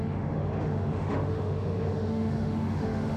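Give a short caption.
Amphibious excavator's diesel engine running steadily at a constant pitch, with a few short knocks.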